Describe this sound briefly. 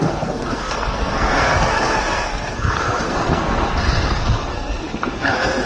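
Wind buffeting the microphone and skis hissing over snow during a downhill ski run.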